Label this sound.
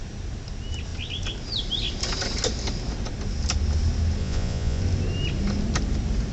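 pipe handling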